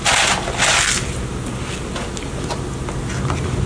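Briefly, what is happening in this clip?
Sprinkles rattling as they are shaken out of a small cardboard shaker box onto a carpet mat.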